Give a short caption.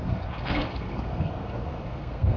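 Water slapping and splashing against the hull of a small fishing boat, with wind on the microphone and a few light knocks.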